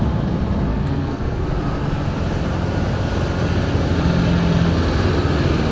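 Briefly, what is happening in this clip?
Mercedes-Benz Unimog's diesel engine running steadily as the truck drives along.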